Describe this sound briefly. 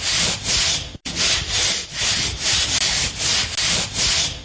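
Scrubbing brush rubbing over skin with foam.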